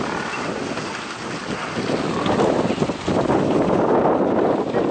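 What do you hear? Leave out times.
Stampeding herd of Cape buffalo: a continuous noisy rush of many hooves that swells and fades, with wind on the microphone.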